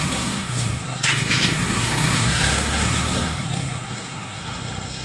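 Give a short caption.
Metal hand tools clinking and knocking, a run of about ten sharp clicks.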